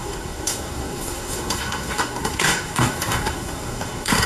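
Sharp clicks and taps from fingers turning out the thumbscrew feet on the underside of a fanless mini PC and handling its perforated case: a faint click about a second in, two louder ones about half a second apart in the middle, and a quick cluster near the end.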